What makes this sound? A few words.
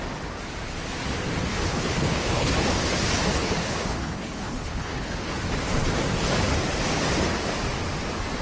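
ocean waves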